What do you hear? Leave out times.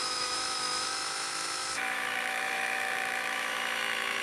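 Makita DHR202 18 V cordless rotary hammer hammer-drilling into a concrete block with an 8 mm bit.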